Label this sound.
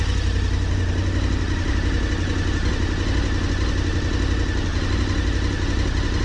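motorcycle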